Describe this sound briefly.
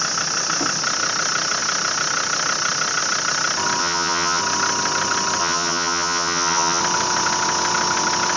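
Portable air compressor running steadily, reinflating the 4x4's tyres after they were let down for off-roading.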